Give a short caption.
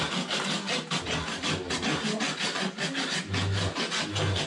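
Farrier's hoof rasp filing a horse's hoof in quick, repeated back-and-forth strokes.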